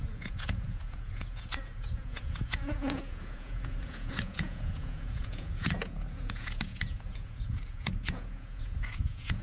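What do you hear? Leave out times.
Flies buzzing around a cow's hoof with a screwworm wound, over irregular sharp clicks and scrapes as a hoof knife slowly pares away the hoof horn.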